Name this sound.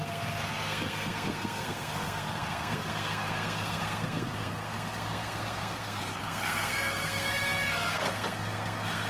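diesel engine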